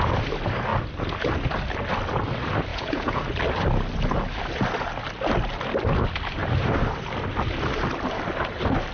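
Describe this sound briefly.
Small waves slapping and splashing against the nose of a stand-up paddleboard as it moves through choppy sea, heard at the board's surface. Irregular sharp slaps over a hiss of moving water.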